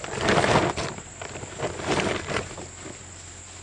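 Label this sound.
rustling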